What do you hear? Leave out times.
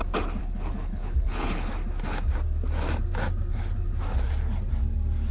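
Steady low rumble inside a minivan cabin, with irregular scraping and rustling close to the microphone as a hand pulls at the seatbelt webbing.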